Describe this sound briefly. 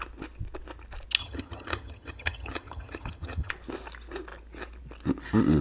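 A person chewing crunchy food close to the microphone: a long run of small, irregular crunches and mouth clicks.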